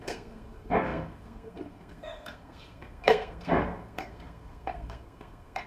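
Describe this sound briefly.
Scattered metallic clicks and knocks of pliers and a spanner working a cable clamp on a lead-acid battery terminal.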